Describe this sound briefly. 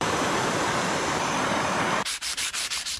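Hand abrading of an old hatchet: steel wool scrubbed along the wooden handle to strip its lacquer and paint, and abrasives worked over the steel head. It comes in several separate bouts of scratchy rubbing.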